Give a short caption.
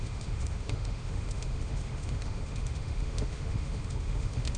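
Hearth-fire ambience: wood fire crackling with scattered sharp pops over a low steady rumble. Crickets sing in the background.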